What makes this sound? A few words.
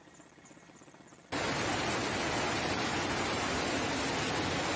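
floodwater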